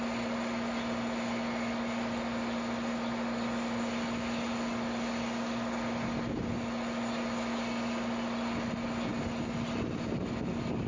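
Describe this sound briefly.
A steady mechanical hum holding one pitch.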